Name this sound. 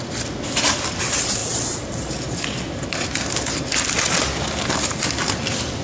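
plastic film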